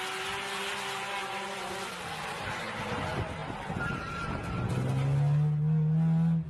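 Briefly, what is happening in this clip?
Drift car engines revving hard and falling back over and over.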